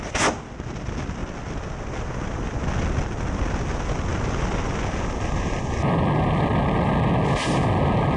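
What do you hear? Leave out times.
Russian attack helicopter in flight, heard from a fuselage-mounted camera: steady rotor and engine noise with wind rush, broken by sharp weapon blasts as it fires on targets.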